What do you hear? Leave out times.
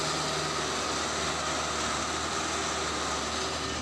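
Vehicle engine running with a steady low drone.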